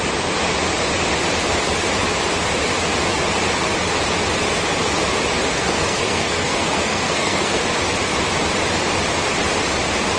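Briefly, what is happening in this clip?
A loud, steady rushing noise that stays even and unchanging throughout, with no speech heard through it.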